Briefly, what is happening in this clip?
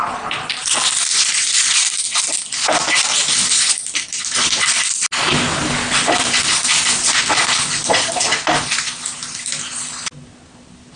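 Onion and spice masala sizzling in hot oil in a non-stick frying pan, with a wooden spatula stirring and scraping in small clicks.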